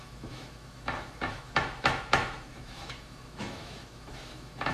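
Plastic squeegee scraping chalk paste across a silkscreen transfer on a metal tray: a handful of short, faint scrapes, most bunched together between one and two and a half seconds in, with a last one near the end.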